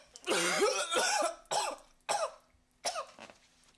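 A man coughing in a run of about five rough, voiced bursts, the longest and loudest about half a second in.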